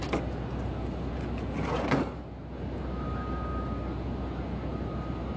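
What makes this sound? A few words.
traffic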